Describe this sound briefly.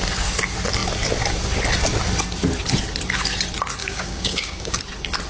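A corgi biting and chewing raw meat, with a continuous run of quick clicks and smacks of its teeth and jaws.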